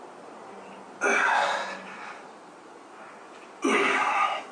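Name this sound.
breathing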